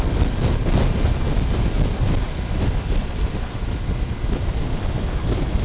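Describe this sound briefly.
Wind buffeting the microphone of a camera moving at road speed just above the pavement, a heavy, steady rush and rumble with scattered crackles, mixed with tyre and road noise.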